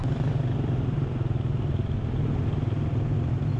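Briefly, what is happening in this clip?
Motorcycle engine running steadily under way, with road and wind noise.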